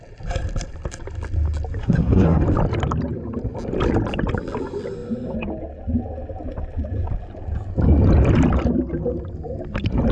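Scuba diver breathing through a regulator underwater: bubbling exhalations rush out in loud bursts every few seconds, with quieter hissing between them.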